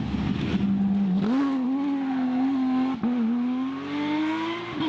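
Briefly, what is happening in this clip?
Porsche 911 rally car's flat-six engine at full throttle, accelerating away and shifting up through the gears: the pitch climbs in each gear and drops at each of four quick upshifts.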